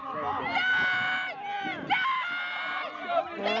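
Several people's voices shouting and yelling loudly, with two long yells in the middle and another starting near the end, as in cheering or calling out during play.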